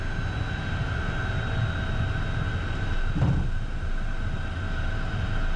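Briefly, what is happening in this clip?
Cockpit noise of a Beechcraft Premier I business jet taxiing at walking pace, its twin turbofan engines near idle: a steady low rumble under a thin, steady high whine.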